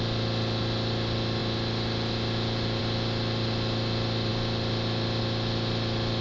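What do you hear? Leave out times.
Ford Transit diesel engine running at steady raised revs, held up to bring the exhaust up to temperature while a newly fitted exhaust gas temperature sensor is checked.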